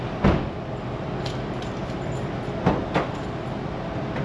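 An ambulance's door latches and doors clunking and clicking over a steady low hum: a heavy thump about half a second in, fainter clicks, then two metal clunks close together near three seconds in as the rear door is unlatched and swung open.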